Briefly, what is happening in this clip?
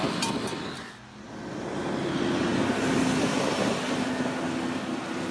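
Highway traffic coming closer: vehicles run with tyre noise, and a heavy vehicle's engine gives a steady drone that holds its pitch through most of the clip.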